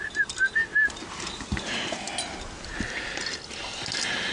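A quick run of five short whistled notes, all at about the same high pitch, in the first second.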